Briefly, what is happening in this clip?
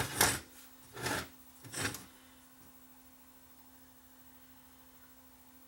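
Scrapes and knocks of tools working the metal tabs of a VCR power-supply case, as the solder is melted off and the tabs are bent back, over a steady low hum.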